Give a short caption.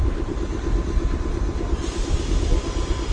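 Meitetsu 6000 series electric train pulling slowly into the station: a steady low rumble of wheels and running gear.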